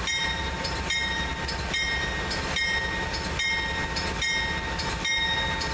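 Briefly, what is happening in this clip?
Diesel passenger locomotive standing at the platform with its engine running as a steady low rumble.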